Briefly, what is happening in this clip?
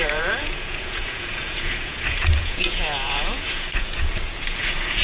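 Wind buffeting a body-worn camera's microphone in irregular low thumps over the steady hiss of skis sliding on snow, with faint voices now and then.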